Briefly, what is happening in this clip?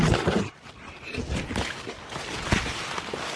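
Footsteps in rubber boots on a wet, muddy trail, with leaves and palm fronds brushing past, uneven and loud.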